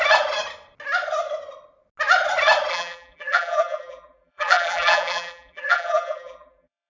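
Turkey gobbling three times, about two and a half seconds apart, each gobble in two bursts, a longer one and a shorter one.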